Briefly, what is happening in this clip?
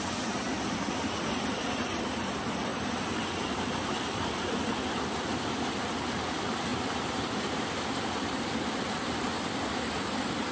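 Shallow stream water rushing and splashing over rocks, a loud, steady rush.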